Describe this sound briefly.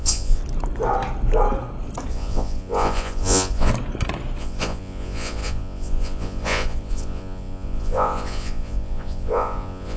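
Close-miked chewing and mouth sounds of a man eating sushi rolls. There are wet smacks and many short, irregular clicks, along with occasional taps of wooden chopsticks against foam takeout trays.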